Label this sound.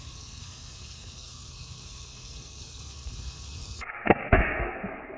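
revolver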